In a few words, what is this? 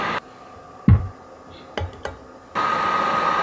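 microwave oven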